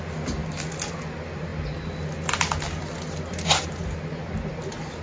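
Paper crackling and rustling as a rolled, paper-wrapped package is handled and unwrapped, with a few sharp crackles about two and a half and nearly four seconds in. A steady low hum runs underneath.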